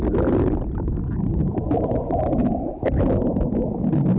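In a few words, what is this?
underwater bubbles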